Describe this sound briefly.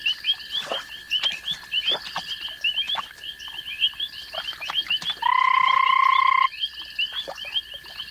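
Night chorus of frogs: continuous rapid chirping.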